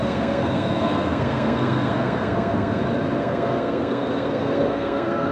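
MBTA HSP46 diesel locomotive no. 2036 running under power as its commuter train pulls away, a loud steady drone with a high whine held throughout. A thin higher tone joins a little after four and a half seconds in.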